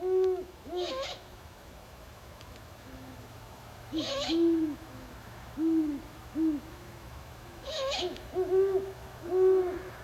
Soundscapes > Nature
Owls multiple 08/04/2023
Sound of owls next door
great-horn-owls, owls, birds